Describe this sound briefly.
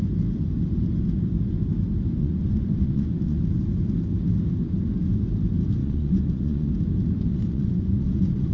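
Boeing 737-800 cabin noise during the climb after takeoff: a steady, low drone of its CFM56-7B turbofan engines and the airflow over the fuselage, heard from inside the cabin.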